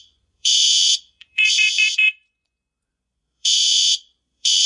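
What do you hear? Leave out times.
Fire alarm horn sounding together with a wired First Alert smoke alarm in the temporal-three evacuation pattern.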